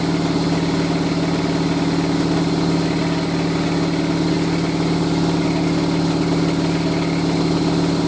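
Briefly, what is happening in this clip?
Hoover A3060 front-loading washing machine running mid-cycle: a steady, even motor hum that does not pause or change.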